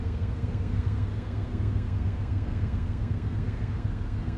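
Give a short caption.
Steady, continuous low mechanical hum with a few faint steady tones over it, unchanging throughout.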